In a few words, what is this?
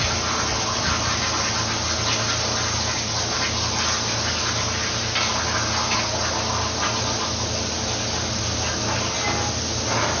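machine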